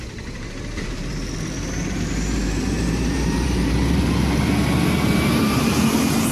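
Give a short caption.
Peterbilt 320 garbage truck with an Amrep Octo automated side-loader arm at work: engine running.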